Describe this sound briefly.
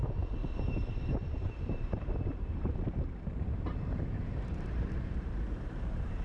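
Heavy wind buffeting on the microphone while riding the Kymco Xciting 250i scooter, with its single-cylinder four-stroke engine running steadily underneath.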